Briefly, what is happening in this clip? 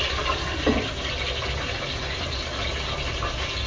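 Steady watery hiss of a metal pot cooking on a small stove, with a few light metal clinks as the pot and its lid are handled.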